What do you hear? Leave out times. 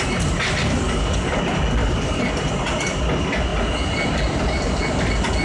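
R32 subway car running along elevated track, heard from inside the lead car: a steady loud rumble of wheels and structure with clacks from the rail joints.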